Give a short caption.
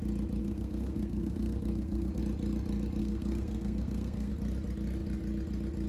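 Honda CBX400F's air-cooled inline-four running steadily at idle through straight pipes.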